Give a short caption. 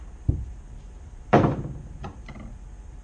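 Scattered knocks and clunks of engine parts and tools being handled and set down on a wooden workbench.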